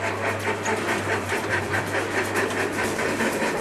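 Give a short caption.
Metal roller shutter rolling down over a shop front, its slats clattering in a fast, even rattle that grows denser as it goes, over a steady low hum.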